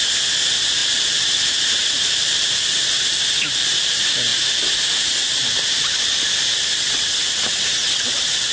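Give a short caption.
Steady insect chorus: a continuous high-pitched buzz that holds level without a break.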